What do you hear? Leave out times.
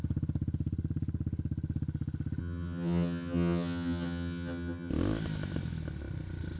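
Sachs MadAss 125's single-cylinder four-stroke engine running through an aftermarket stainless steel exhaust with the catalytic converter removed: a steady idle.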